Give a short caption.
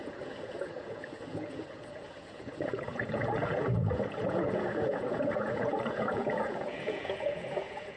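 Scuba diver breathing through a regulator underwater.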